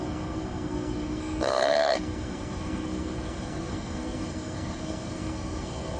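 Adjustable slide-tube deer grunt call blown once: a single short buck grunt about a second in, pitched to sound like a small-to-medium buck, over a faint steady hum.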